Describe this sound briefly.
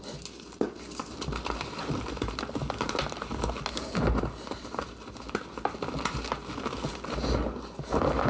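Hands crushing and squeezing reformed gym chalk, powdery chunks crunching and crumbling under the fingers with many small, irregular crackles, in clusters that rise and fall with each press.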